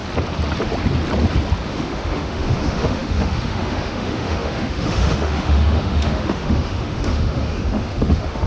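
Wind buffeting the microphone in a heavy low rumble, over sea water sloshing and splashing around a sea kayak as it is paddled.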